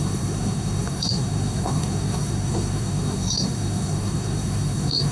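A handful of faint computer mouse clicks, spread a second or so apart, over near silence with a low steady hum.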